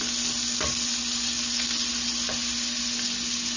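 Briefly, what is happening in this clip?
Lamb chops sizzling as they fry in butter in a pan, a steady hiss, with several sharp clicks of metal tongs against the chops and pan as they are turned.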